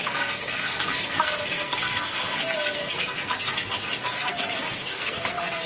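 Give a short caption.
Krupuk crackers sizzling loudly in hot frying oil in a wok.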